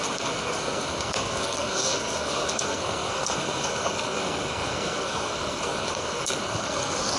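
Wet squishing of a hand mixing panta bhat, rice soaked in water, in a steel plate. A few short sharp clicks come through, the loudest about a second in, over a steady hiss.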